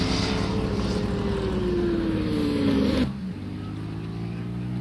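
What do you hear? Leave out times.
Sport motorcycle engines running at high revs on a racetrack.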